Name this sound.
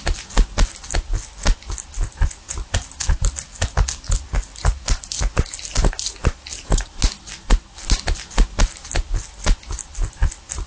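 cotton pad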